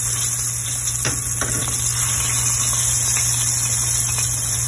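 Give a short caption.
Chicken pieces frying in hot oil in a skillet: a steady sizzle.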